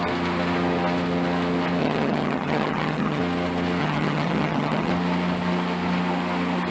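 Airboat's engine and aircraft-style propeller running steadily and loudly, with an even, unchanging drone.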